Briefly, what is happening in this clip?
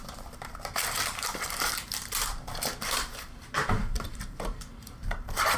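Wrapping on sealed trading-card packs being torn open and crinkled by hand, in an irregular run of short rips and rustles.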